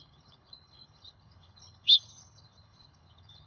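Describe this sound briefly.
Small songbirds chirping.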